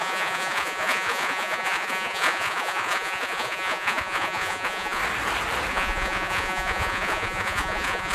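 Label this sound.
audience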